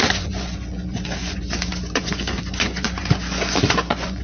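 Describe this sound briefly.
Irregular clicks, taps and crinkling of a cardboard trading-card box and its packaging being handled and opened, with a few longer rustles and tears. A steady low hum runs underneath.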